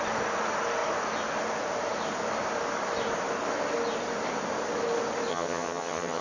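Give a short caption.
Steady drone of insects in the field.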